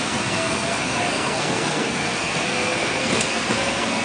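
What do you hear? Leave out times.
Kumamoto City Tram 8800-type streetcar pulling away from a stop: its motors whine, rising slowly in pitch as it gathers speed, over the steady rumble of wheels on the rails.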